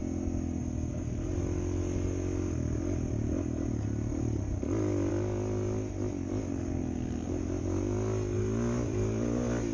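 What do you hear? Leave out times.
Suzuki DR-Z400 single-cylinder dual-sport motorcycle engine running while riding. Its pitch rises and falls again and again as the throttle is opened and closed.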